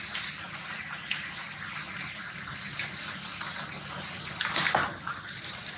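Rainwater dripping after a shower: a soft hiss with scattered light ticks of falling drops, and two sharp clicks close together about five seconds in.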